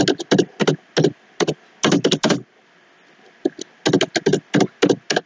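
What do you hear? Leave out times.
Computer keyboard typing.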